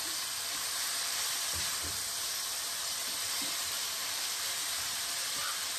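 Keema (minced meat) sizzling in a nonstick frying pan with a steady hiss, while a silicone spatula stirs and breaks it up with a few soft knocks against the pan.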